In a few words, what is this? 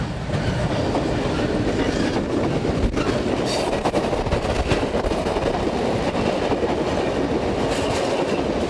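train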